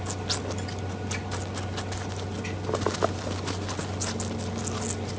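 Guinea pigs chewing watermelon, a faint, irregular run of crisp crunching clicks, with a louder bite a little over halfway through. A steady low hum sits underneath.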